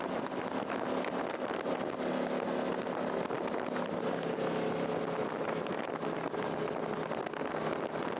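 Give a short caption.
Four Winns 221 Liberator sterndrive runabout underway at cruising speed: a steady engine drone under rushing wind and water noise.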